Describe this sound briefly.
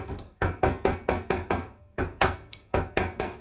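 Hammer blows on a steel drift punch, driving at a press-fit main bearing in an aluminium scooter crankcase half.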